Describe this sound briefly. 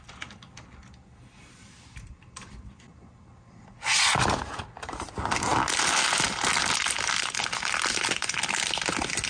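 Toy packaging being handled and opened.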